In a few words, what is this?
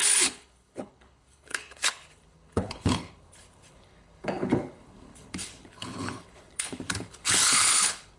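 cordless drill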